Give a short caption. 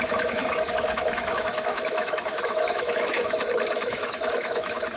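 Electric drum-type poultry plucker running with a steady motor hum, its rubber fingers rapidly beating against a scalded broiler chicken held in the spinning drum, with water running from a hose into it.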